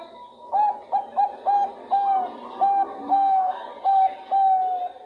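Zebra dove (perkutut bangkok) cooing: a run of about nine short coos starting about half a second in, the later notes drawn out longer. It is a hen's call to a male.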